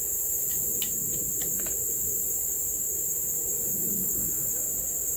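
A steady high-pitched chorus of insects, over the low, steady rush of a small canister gas stove burning under a pot. A few faint clicks of a spoon against the pot come between one and two seconds in.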